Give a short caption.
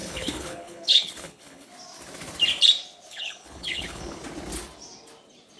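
A flock of budgerigars chirping in short, quick calls and flapping their wings.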